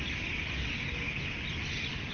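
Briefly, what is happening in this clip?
Outdoor ambience of many small birds chirping continuously over a low steady rumble.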